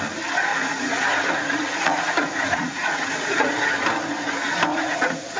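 Vegetables frying in oil in a large metal cooking pot, sizzling steadily as a long ladle stirs them, with a few knocks and scrapes of the ladle against the pot about four and a half seconds in.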